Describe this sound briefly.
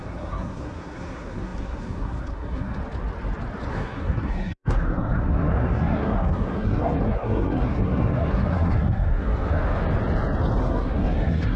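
Heavy wind rumble on the microphone of a camera riding on a moving bicycle, mixed with the noise of city street traffic.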